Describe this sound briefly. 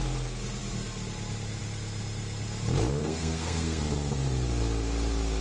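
Nissan Sentra SE-R Spec V's QR25 2.5-litre four-cylinder engine with a full aftermarket exhaust, revved again and again in short blips that rise and fall back.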